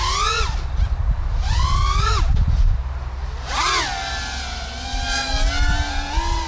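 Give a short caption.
Mini FPV quadcopter on an RX-130 frame, with 1306 brushless motors and 3-inch three-blade props, flying.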